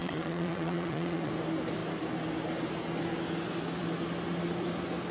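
Boat motor running steadily, a low hum with an even hiss over it, a small click about a quarter second in.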